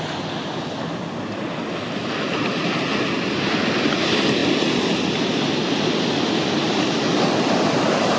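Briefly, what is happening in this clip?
Ocean surf: waves breaking and washing up a sandy beach in a continuous rushing wash.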